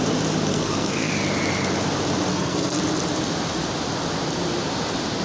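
Steady outdoor background noise with a low hum, typical of distant road traffic.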